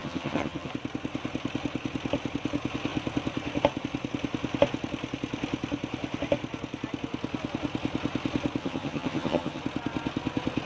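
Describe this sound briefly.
Engine of a mobile circular sawmill running steadily with a fast, even chug as it drives the saw, with a few sharp knocks as albasia logs are handled on the saw table.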